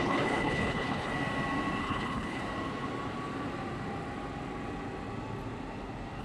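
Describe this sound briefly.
ÖBB class 4024 Talent electric multiple unit pulling away from the platform: running noise with an electric motor whine whose tones rise in pitch as it gathers speed.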